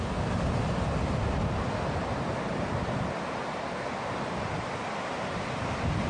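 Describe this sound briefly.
Ocean surf breaking, a steady rush of whitewater.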